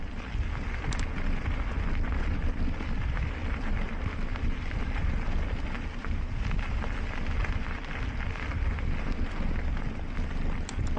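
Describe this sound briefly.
Mountain bike riding down rooty, rocky forest singletrack, heard on a ride-mounted camera: a continuous rumble of wind and tyre noise on the microphone, with scattered sharp clicks and rattles as the bike goes over roots and rocks.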